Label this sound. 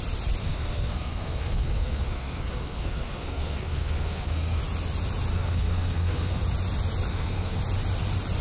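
cicadas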